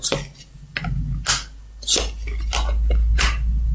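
Tarot cards being drawn and laid down on a cloth-covered table: about five sharp card snaps and slaps, the loudest about one and a half seconds in, with a low rumble of handling underneath from about a second in.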